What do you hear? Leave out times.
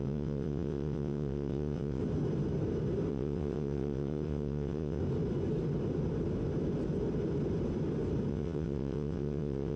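Steady cabin roar inside an Airbus A220-300 on descent, heard from a window seat beside the wing: airflow over the fuselage and the hum of its Pratt & Whitney PW1500G geared turbofan engines, deep and even throughout.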